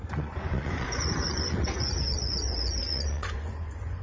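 Road traffic: vehicle engines running low and steady with tyre noise building, and a high, wavering squeal lasting about two seconds through the middle.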